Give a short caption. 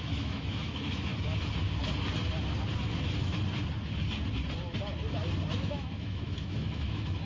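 Steady low rumble of an open-carriage tourist train running along, heard from inside the carriage.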